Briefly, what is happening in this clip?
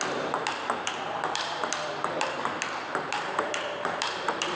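Table tennis rally.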